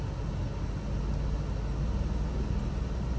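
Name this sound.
jeep engine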